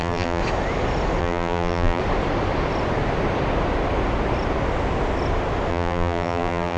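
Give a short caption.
Steady drone of an ATR 72-600 twin-turboprop airliner climbing away after takeoff, heard at a distance.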